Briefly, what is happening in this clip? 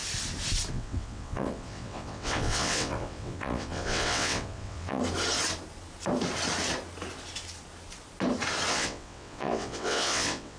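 Low-angle hand plane cutting curly quilted maple drawer fronts.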